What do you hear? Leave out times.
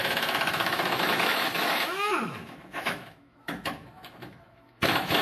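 Impact wrench hammering as it runs skid-plate bolts off.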